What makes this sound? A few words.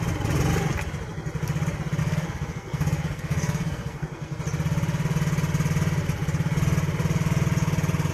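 motorcycle engine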